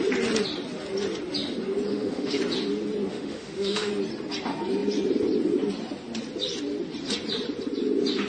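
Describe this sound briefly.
Domestic pigeons cooing continuously, many birds overlapping in a low, rolling chorus, with scattered short clicks and taps among them.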